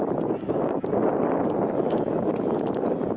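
A cloth flag flapping in the wind, a steady rush of wind with many small sharp snaps of the fabric.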